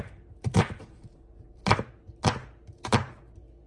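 A kitchen knife chopping vegetables on a cutting board: five separate sharp chops at an uneven pace, roughly one every half second to second.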